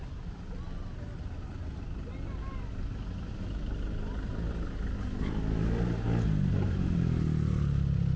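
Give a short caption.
Street traffic.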